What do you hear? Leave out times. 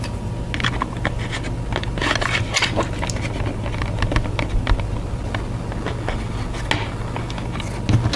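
Plastic clamshell case of a power bank being pried apart by hand and with a thin metal pry tool: irregular scraping and sharp clicks as the snap-fit clips give way.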